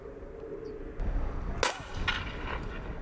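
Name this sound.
shotgun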